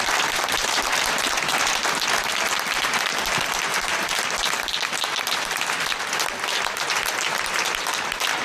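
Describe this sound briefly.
Large audience applauding steadily, a dense mass of clapping.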